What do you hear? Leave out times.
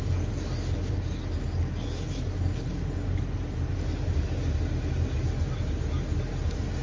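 A steady low rumble, typical of a running vehicle heard from close by, with a few faint brief noises on top.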